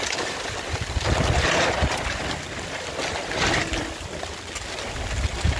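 Wind buffeting the microphone outdoors: an irregular low rumble, with a couple of brief rushing gusts.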